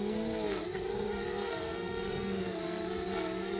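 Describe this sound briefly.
Racing quadcopter's electric motors and propellers whining steadily, the pitch wavering up and down as the throttle changes.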